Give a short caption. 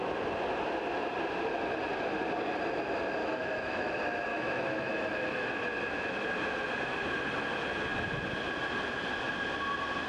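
Taipei Metro train running into an underground station and braking along the platform: a steady rumble of wheels on track.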